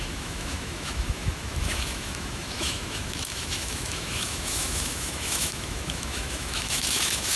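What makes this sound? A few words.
rustling leaves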